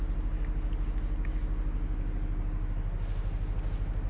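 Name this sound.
hum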